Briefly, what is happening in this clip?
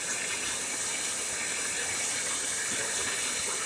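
Tresemmé Salon Smooth Professional hair dryer running steadily, a rush of blown air over a steady high motor whine.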